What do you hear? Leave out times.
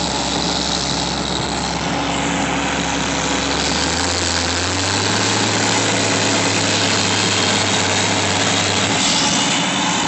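Large diesel engines of a John Deere four-wheel-drive tractor and a combine running hard under load as the tractor pulls the combine out of mud.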